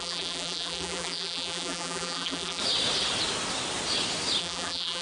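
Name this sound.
chirping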